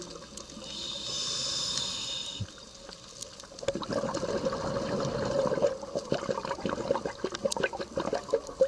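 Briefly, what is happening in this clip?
Scuba diver breathing through a regulator underwater.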